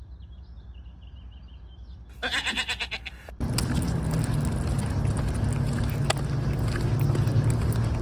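A brief pulsing, buzzing sound lasting about a second near two and a half seconds in, cut off abruptly, then loud rushing handling noise with scattered footfalls and clicks as a phone camera is carried along the pavement.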